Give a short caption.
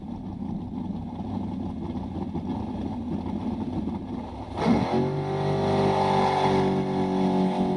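Big-block Ford V8 of a jet boat running low and steady.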